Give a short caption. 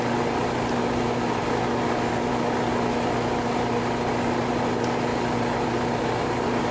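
A steady, unchanging machine hum with a constant low drone.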